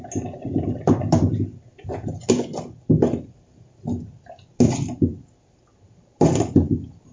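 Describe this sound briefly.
Metal spoon clinking and scraping against a stainless steel pan, stirring and scooping fish in coconut milk sauce, with soft wet sloshing.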